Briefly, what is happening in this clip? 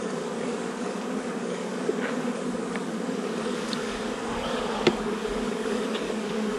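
Honeybee colony humming steadily: a low buzz with a higher overtone.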